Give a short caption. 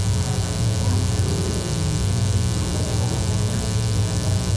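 Steady electrical mains hum, a low buzz with many evenly spaced overtones, dominating the sound, with faint indistinct voices under it.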